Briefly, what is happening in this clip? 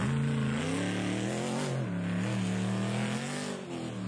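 Off-road race car engines revving hard as the cars pass on a dirt track, the pitch climbing and dropping with each throttle and gear change. The sound jumps abruptly between clips.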